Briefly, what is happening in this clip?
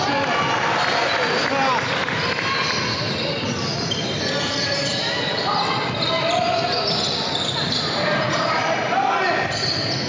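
Basketball game in a large gym: a ball bouncing on the hardwood court, with many voices shouting and talking from players and spectators, echoing in the hall.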